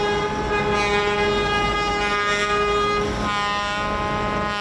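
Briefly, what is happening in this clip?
Tractor horns honking in protest: long held blasts at a few different pitches.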